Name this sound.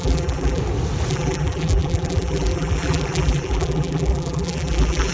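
waves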